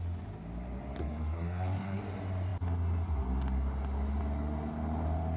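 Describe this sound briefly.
Volkswagen Golf R32's VR6 engine and exhaust accelerating hard. The engine note climbs in pitch, drops back at each gear change, and grows louder as the car comes past.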